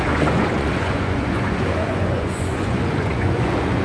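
Water in an indoor pool lapping and sloshing around a wading person, a steady even wash of noise with no clear strokes.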